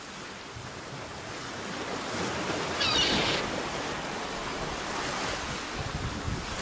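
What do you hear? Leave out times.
Sea washing against a rocky shoreline, with wind buffeting the microphone.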